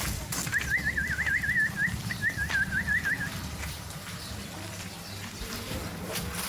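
A bird's warbling call: one high whistled note wavering rapidly up and down for about three seconds, with a brief break partway through. A few sharp knocks and a low rumble sit underneath.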